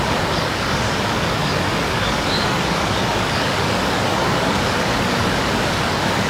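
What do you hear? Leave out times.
Steady rain ambience, an even hiss of falling rain with a few faint high chirps.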